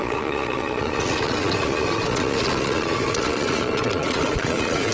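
Radio-controlled lowboy truck hauling a model excavator: a steady mechanical running noise from its motor and drivetrain, with a brief low thump about four and a half seconds in.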